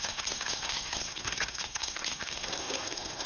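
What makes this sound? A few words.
scissors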